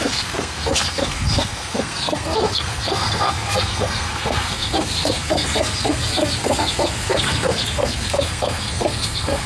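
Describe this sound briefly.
A hen clucking in a quick, even run of short clucks, with chicks peeping high and fast around her.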